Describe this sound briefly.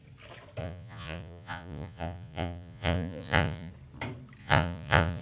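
Water splashing in a small inflatable paddling pool as a toddler slaps and moves in it.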